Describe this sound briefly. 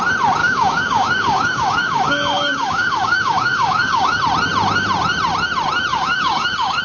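Emergency sirens of Mercedes-Benz van ambulances responding on blue lights through city traffic, with traffic rumble between them. First a slow wail that rises and falls.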